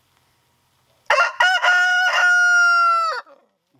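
A rooster crowing loudly: a few short broken notes, then one long held note, the whole crow lasting about two seconds and starting about a second in.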